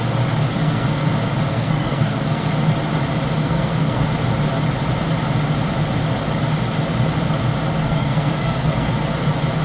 mill air duct
the ahja river resonating inside a wooden air duct in a ruined mill in põlvamaa, southeast estonia. WLD, world listening day